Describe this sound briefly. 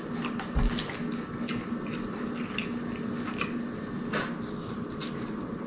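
A person chewing and biting a bacon cheeseburger with soft, wet mouth sounds and faint small clicks over a steady low hum.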